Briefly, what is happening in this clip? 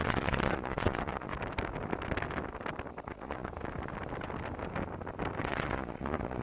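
Wind buffeting the microphone of a motorcycle rider's camera, over the running of a Honda NC700's parallel-twin engine and tyre noise, at moderate road speed.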